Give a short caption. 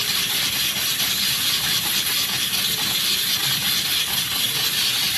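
Electric fan running: a steady, even hiss of moving air with no breaks.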